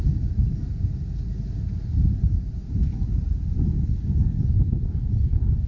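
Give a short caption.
Wind buffeting the microphone: a loud, uneven low rumble throughout.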